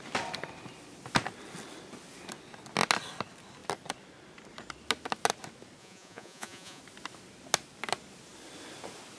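Scattered clicks and knocks of a handheld camera being carried and handled, over quiet garage room tone; the loudest knock comes about three seconds in.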